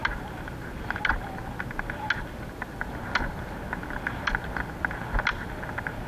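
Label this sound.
ski poles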